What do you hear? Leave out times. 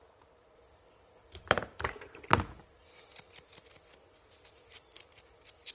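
Small parts handled and worked between the fingers.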